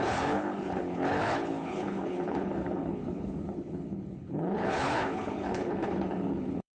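American muscle car engine revved three times, with the pitch rising and falling in each rev and idling between them. It cuts off abruptly near the end.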